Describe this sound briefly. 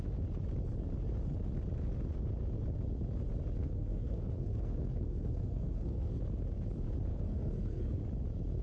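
Harley-Davidson Road Glide's V-twin engine running steadily at road speed, mixed with a deep, even rumble of wind on the microphone.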